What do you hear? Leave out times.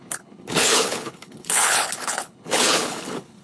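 Hydroton expanded clay pebbles scooped with a cup from a plastic bag and poured into a plastic hydroponic net pot, rattling as they fall.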